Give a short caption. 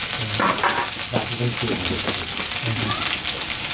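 Dry meat sizzling as it fries in a black iron wok over a wood fire, with scattered scrapes and clinks of a metal ladle stirring it.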